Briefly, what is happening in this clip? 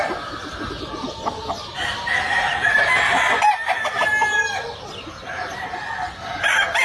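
Several gamefowl roosters crowing over and over, their crows often overlapping, with some clucking between them.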